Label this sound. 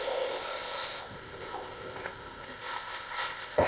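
plastic gloves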